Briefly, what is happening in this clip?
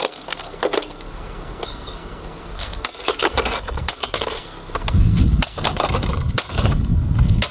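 White plastic hoverboard being smashed on asphalt.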